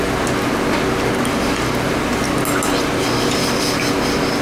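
Eating sounds: sparse small clicks and smacks of chewing and handling food, with a short cluster of sharper clicks about halfway through, over a steady low hum.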